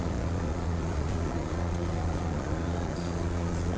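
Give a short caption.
A steady low mechanical hum under faint background voices.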